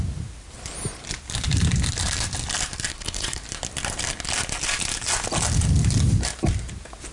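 Foil wrapper of a 2018 Panini Chronicles baseball card pack being torn open and crinkled by hand: a faint run of irregular crackling rips.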